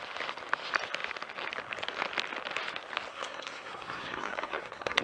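Handling noise from a chest-strapped camera: jacket and fleece fabric rustling against the microphone, with many small clicks and scrapes as the camera is adjusted by hand.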